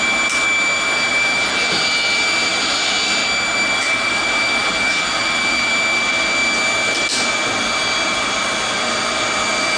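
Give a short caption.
Microplate washer and dispenser system running its wash cycle: a steady pump hiss with a constant high whine, broken by several sharp clicks and a few short low hums.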